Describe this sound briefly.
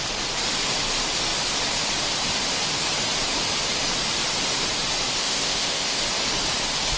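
Waterfall: a steady rush of falling water, heard as an even, bright hiss.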